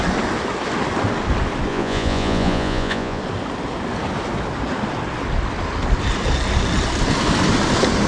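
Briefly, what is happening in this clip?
Sea swell washing and splashing against the rocks at the foot of a shore ledge, with wind buffeting the microphone.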